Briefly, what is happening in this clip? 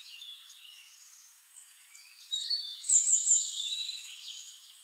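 A metal spoon clicking and scraping rapidly against a ceramic plate as crumbly cookie dough is mixed.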